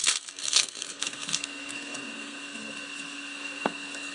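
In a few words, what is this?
card wrapper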